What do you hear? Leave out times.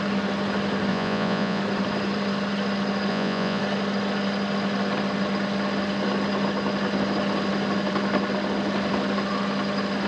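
Metal lathe running, turning down a cast aluminium-bronze part: a steady motor and gearing hum with the noise of the cut.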